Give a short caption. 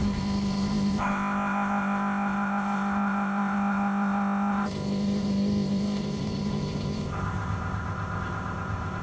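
Stepper motors of a Shapeoko 3 CNC router whining as the machine runs an automatic X, Y and Z probing cycle against a touch probe block. The whine holds a steady pitch through each move and changes pitch as each new move starts, several times over.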